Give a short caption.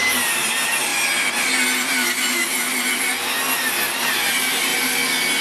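Homemade table saw built around a 1400 W Status SP190PL handheld circular saw, running and making a 45-degree bevel cut through a wooden strip.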